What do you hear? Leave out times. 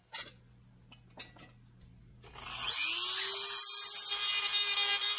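A few faint taps.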